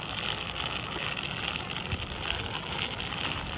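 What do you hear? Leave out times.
Wheeled suitcases rolling over asphalt, a steady gritty rumble.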